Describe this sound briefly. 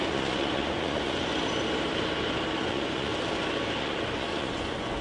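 HO scale model freight train behind Santa Fe diesel locomotives running on the track.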